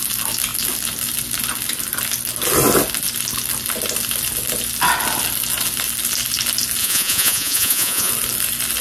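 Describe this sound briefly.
Eating sounds: instant ramen noodles slurped and chewed.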